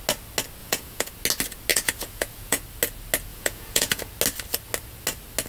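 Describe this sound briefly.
Fingernails tapping on a clear plastic bottle.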